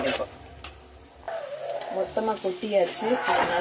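Metal slotted spoon stirring and tossing noodles and vegetables in an aluminium pot, with a few sharp knocks of the spoon against the pot near the start and again about three and a half seconds in.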